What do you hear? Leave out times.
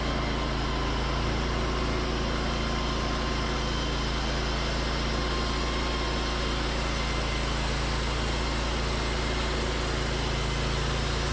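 Wood-Mizer LT40 bandsaw mill sawing through a white pine cant, the engine running steadily under load with a dense hiss of the band blade cutting.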